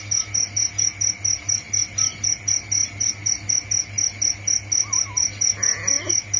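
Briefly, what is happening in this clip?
High-pitched, cricket-like insect chirping, repeating in a rapid, even rhythm without a break.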